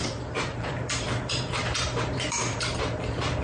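Spoons and chopsticks clinking irregularly against ceramic bowls and a metal tray as two people eat cold soup, with slurping and chewing from the spoon, over a low steady hum.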